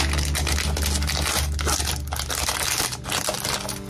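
Foil wrapper of a genuine Pokémon booster pack being torn open and crinkled: irregular crackling and tearing, loudest just after the start and again about one and a half seconds in.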